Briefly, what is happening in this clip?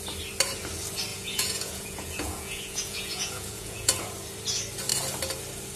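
Chicken, onions and tomatoes sizzling in oil in a pressure cooker, stirred with a perforated steel spatula that scrapes and clicks against the pot again and again.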